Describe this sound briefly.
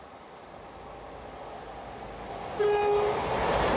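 A train approaching and passing at speed through a station.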